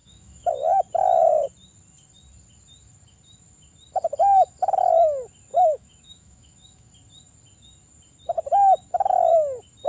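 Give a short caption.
Spotted dove cooing: phrases of three or four falling coos.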